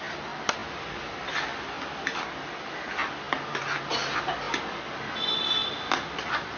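Metal spatula clicking and scraping on a flat tawa griddle as gravy with grated cheese is worked around it, in irregular sharp taps over a steady background hiss. A short high squeak comes about five and a half seconds in.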